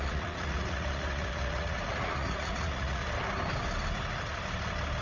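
Boom truck's engine running steadily at idle, a low rumble with a faint steady whine over it while the hydraulic boom is worked.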